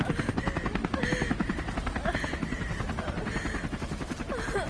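Helicopter rotor chopping rapidly and steadily, with a woman crying and wailing over it.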